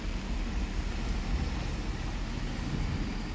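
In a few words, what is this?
rain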